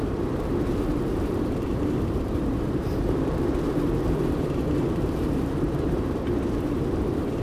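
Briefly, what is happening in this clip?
A car driving at a steady speed: an even, low engine and road rumble that doesn't change.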